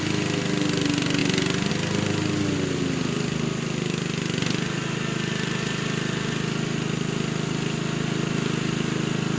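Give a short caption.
Craftsman LT1000 riding lawn mower's engine running steadily while cutting grass.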